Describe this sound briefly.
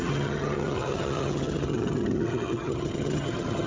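KTM 300 XC two-stroke dirt bike engine revving up and down without a break as it is ridden over rough trail.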